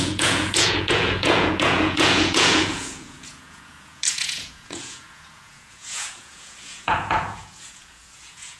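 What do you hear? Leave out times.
Hammer driving small nails through an MDF spoilboard on a CNC router bed.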